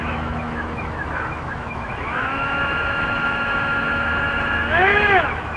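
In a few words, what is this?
animal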